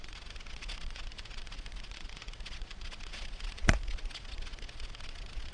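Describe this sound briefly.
Honda NPS50 Zoomer scooter riding over a gravel road: steady wind noise on the microphone and gravel rattling under the tyres, over the low hum of its small single-cylinder engine.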